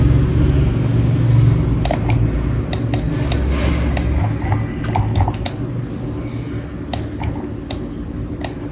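Irregular computer mouse clicks, several in quick pairs, starting about two seconds in over a low steady hum.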